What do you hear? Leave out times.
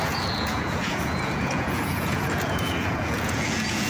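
Steady outdoor background noise with footsteps on a paved walkway.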